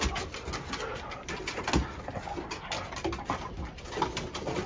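Dogs wrestling in play on a wooden porch deck: a busy run of short taps and scuffles, with a few soft cooing animal calls among them.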